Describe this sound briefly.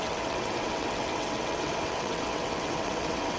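Overbeck 600RU hydraulic universal cylindrical grinder running under power: a steady machine whir from the spinning 20-inch grinding wheel and hydraulic drive, with a thin whine held on one pitch.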